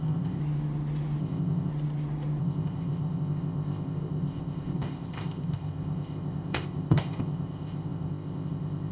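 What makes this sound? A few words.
hum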